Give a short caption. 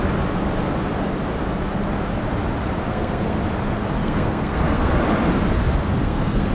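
Wind rushing over the camera microphone of a paraglider in flight, a steady noisy rush that swells and eases.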